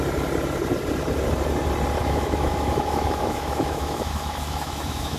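Motorbike engine running steadily with road noise as the bike rides along; a faint steady whine joins about one and a half seconds in.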